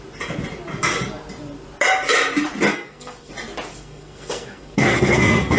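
Dishes and cutlery clattering in irregular knocks and scrapes, loudest about five seconds in.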